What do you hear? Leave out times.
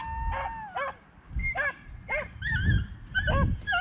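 Several beagles giving tongue in quick, high, overlapping yelps, a pack running a rabbit's scent through the brambles.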